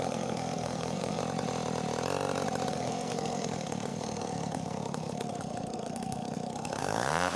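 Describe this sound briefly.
Stihl 070 two-stroke chainsaw running at full throttle while ripping a coconut log lengthwise.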